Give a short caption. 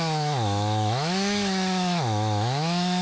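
Chainsaw running hard and cutting into a white oak trunk. Its pitch keeps dipping and recovering as it bogs down in the cut.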